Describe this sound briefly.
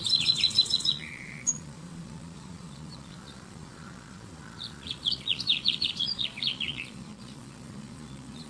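Male house finch singing to attract females.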